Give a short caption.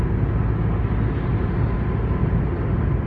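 Steady road and engine noise of a car cruising at expressway speed, heard from inside the cabin: a low, even rumble and tyre hiss.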